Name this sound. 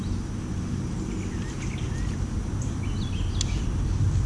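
wind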